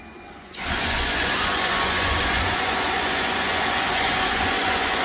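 Roomba robot vacuum starting a cleaning run: after a brief sound at the start, its vacuum motor and brushes start about half a second in and run with a steady, even noise as it leaves its dock.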